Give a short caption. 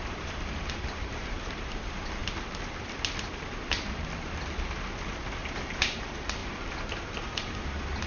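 Wood fire crackling in a wood-burning stove, with irregular sharp pops, over a steady hiss of rain and a low rumble of wind.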